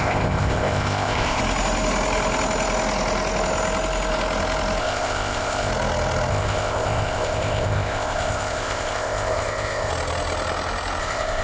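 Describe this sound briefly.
MTZ-82 Turbo tractor's diesel engine working as it pushes snow with its front blade.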